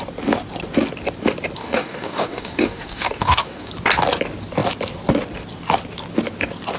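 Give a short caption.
A person biting and chewing a chunk of white eating chalk.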